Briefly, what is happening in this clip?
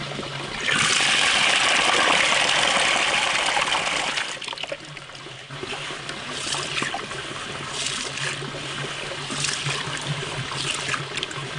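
Water sloshing and splashing as black beans are rubbed clean by hand in a wooden bowl of water.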